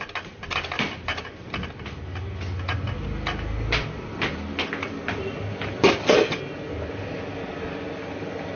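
Stainless steel bowls and kitchen utensils clinking and knocking in a run of irregular clatters, loudest about six seconds in, then a steady low hum.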